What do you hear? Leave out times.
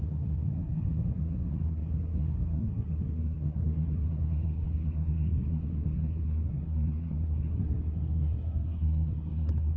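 Cabin noise inside a Tokaido Shinkansen N700 series Nozomi running at high speed: a steady low rumble.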